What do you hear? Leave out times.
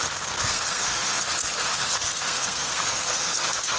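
Heavy rain falling steadily, an even hiss of drops splashing on a wet paved drive and garden plants.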